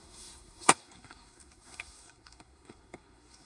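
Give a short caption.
Hatchet chopping into a firewood log.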